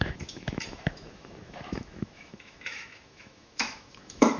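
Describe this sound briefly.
Metal tools and a coin ring clinking and knocking on a workbench: a run of light clicks and taps.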